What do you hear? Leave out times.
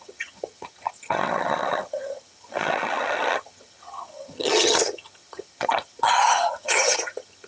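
Close-miked eating sounds from a wooden spoon and doenjang stew: two steady breathy hisses.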